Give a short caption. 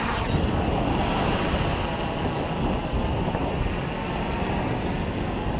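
Quadcopter's electric motors and propellers buzzing steadily as it flies low and hovers near the ground. The pitch sweeps up and down a few times as the throttle changes.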